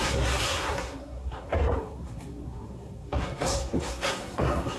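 Four or so separate sharp knocks and thumps, spaced a second or more apart, over faint rustling.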